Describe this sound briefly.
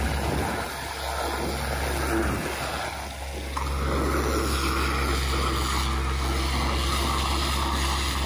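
Truck-mounted vacuum excavator running steadily: the engine and vacuum drone with a low hum and a rushing noise as the hole is blasted with a pressure-washer wand and sucked out.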